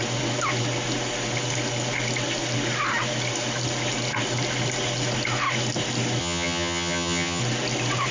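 Tap running a thin stream of water into a sink basin, a steady hiss, with a light click about halfway through.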